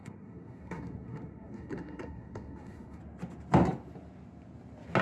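Clunks and knocks of gear and compartment covers being handled inside a lifeboat, with a loud knock a little under four seconds in and another near the end, over a steady low hum.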